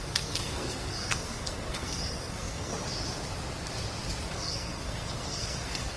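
Outdoor ambience: steady background hiss with insects buzzing in short high bursts, repeating every second or so, and a few faint clicks in the first second and a half.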